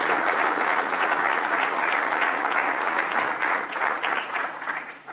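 Audience applauding: a dense round of clapping that thins into a few scattered claps and dies away near the end.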